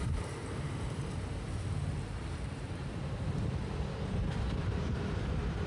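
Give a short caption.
Steady low rumble of road traffic.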